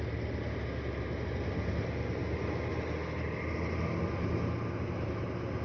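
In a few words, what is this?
diesel engine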